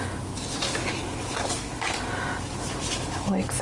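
Paper cards and postcards being handled and shuffled: a soft rustle with a few light clicks, the sharpest about two seconds in.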